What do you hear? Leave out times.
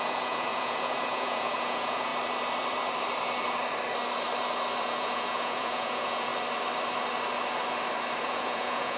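Electric heat gun blowing hot air steadily with a faint hum, shrinking heat-shrink tubing over a cable joint.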